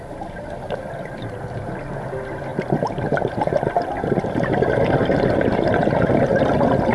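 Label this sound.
air bubbles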